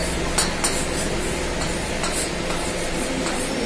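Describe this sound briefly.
Chalk writing on a blackboard: short, irregular scratches and taps as the chalk forms letters.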